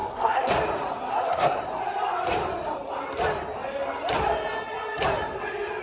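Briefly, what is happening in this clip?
Matam.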